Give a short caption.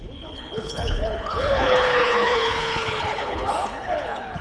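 Several people talking and calling out, echoing in a large sports hall, with scattered thuds on the wooden court floor and two brief high squeaks.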